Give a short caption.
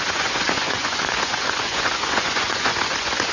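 Heavy rain falling and pattering steadily.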